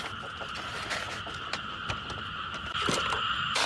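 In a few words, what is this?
knocks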